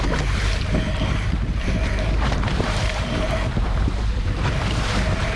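Wind buffeting the microphone and water rushing past the hull of a boat running at trolling speed, over a heavy low rumble, with a faint steady hum coming and going.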